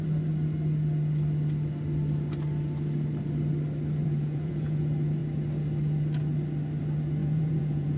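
Steady low drone inside an airliner cabin as the jet taxis after landing: one constant low hum from the engines at taxi power, with rumble beneath it and a few faint clicks.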